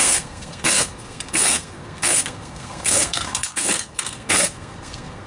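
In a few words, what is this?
spray can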